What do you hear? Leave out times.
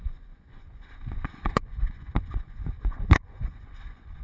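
Harness-mounted GoPro jostled by a running, playing dog: dense, irregular knocks and rattles over a rush of wind on the microphone.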